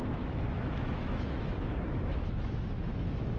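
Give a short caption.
Snowmobile running steadily at speed along a trail: a constant engine drone and track rumble, heavily mixed with wind buffeting the microphone.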